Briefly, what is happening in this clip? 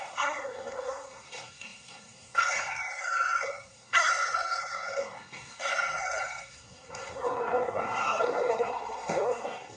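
Domestic cats meowing over and over.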